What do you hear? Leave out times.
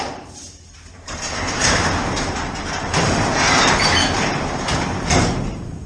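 Metal sectional garage door being raised by hand.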